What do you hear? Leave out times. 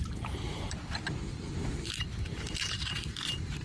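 Brute 2100 lb single-sided fishing magnet being handled just out of the water: scattered metallic clicks, clinks and scrapes from the magnet, its carabiner and the rusty debris clinging to its face.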